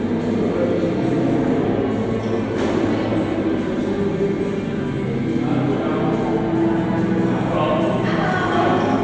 Restaurace na Hlavním nádraží v Plzni. Slovany, Česká republika - Samoobsluha
Samoobsluha na Plzeňském nádraží odpoledne.
Plzen-Plzeň, Czech Republic, 16 March